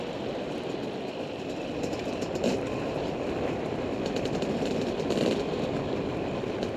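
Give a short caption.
Dirt bike engine running as the bike rides along a singletrack trail, heard through a helmet-mounted camera as a steady mix of engine and rushing noise.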